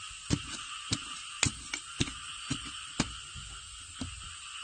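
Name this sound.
metal rod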